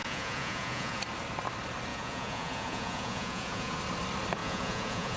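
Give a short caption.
2002 Cadillac Escalade's 6.0 L Vortec HO V8 idling steadily.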